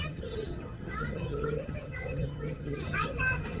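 Young children's voices talking and chattering, the words unclear, over a faint steady low hum.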